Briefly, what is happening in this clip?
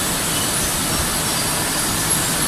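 Steady running noise of an industrial tortilla/flatbread dough-sheeting line: conveyor belts, rollers and their drive motors, with a faint high steady whine.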